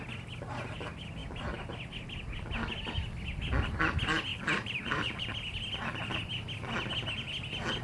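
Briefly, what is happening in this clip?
A group of ducklings peeping rapidly and continuously.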